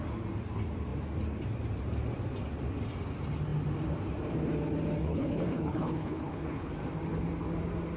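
Electric street trams running on the rails close by: a steady low motor hum over a rolling rumble, swelling about halfway through.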